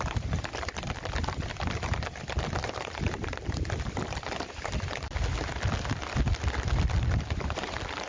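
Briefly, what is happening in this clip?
Steady rain falling on the forest and the ground.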